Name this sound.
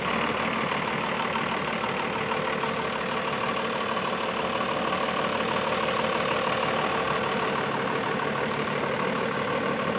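diesel truck engine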